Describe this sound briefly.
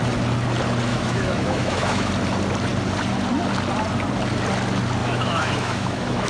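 Floodwater rushing and sloshing around people wading through it, over a steady low motor hum. Faint distant voices come through now and then.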